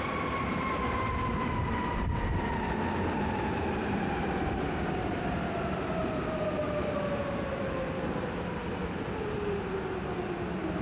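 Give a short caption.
Berlin U-Bahn train pulling in and slowing.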